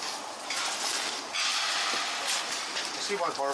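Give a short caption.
Footsteps and the rustle of clothing and undergrowth as people move on foot.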